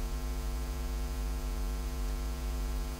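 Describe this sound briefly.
Steady electrical mains hum in the microphone and sound-system chain: a low, buzzy drone that does not change.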